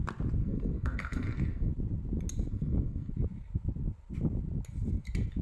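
A metal spoon clicking and scraping in a glass jar as white granules are scooped out and tipped into a plastic bowl, with sharp clicks scattered through. A steady low rumble runs underneath.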